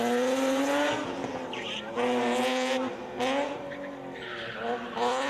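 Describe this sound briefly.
BMW E36 coupe's engine revving hard, its pitch rising and falling again and again with the throttle and gear changes, with tyres squealing as the car slides round the cones.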